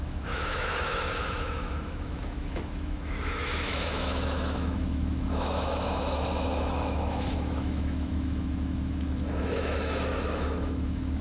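A man taking slow, deep breaths in and out through the mouth, about six audible breaths with short pauses between them, as for a doctor's stethoscope chest examination. A steady low hum runs underneath.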